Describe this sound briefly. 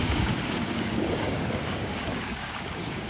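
Outboard engines of center-console fishing boats running at speed, a steady low drone, with wind on the microphone and choppy water.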